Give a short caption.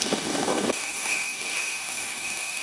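Table saw running with a steady whine and ripping lengthwise through softwood boards, in a series of cuts joined one after another.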